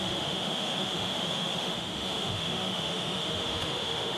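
Vertical wind tunnel for indoor skydiving running: a steady loud rush of air with a high whine held through it.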